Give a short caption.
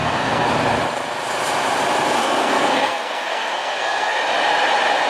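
Train passing at close range: a steady rush of wheels on rail, with a faint whine above it.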